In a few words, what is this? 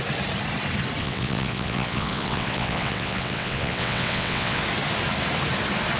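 stream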